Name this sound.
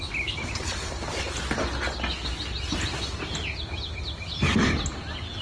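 birds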